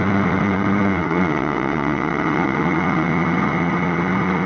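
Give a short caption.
AKT TT 250 Adventour motorcycle engine running under way in traffic. Its note climbs.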